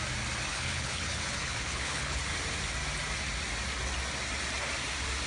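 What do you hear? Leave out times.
Turtle-tank filter running, its outflow stirring and splashing the water surface, over a steady low rumble.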